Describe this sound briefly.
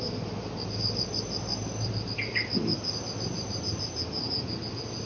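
Insects chirping in a rapid, steady pulsing trill, with a thin continuous high whine above it; faint throughout.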